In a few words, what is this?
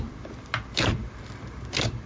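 slime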